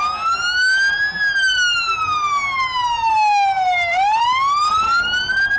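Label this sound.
police siren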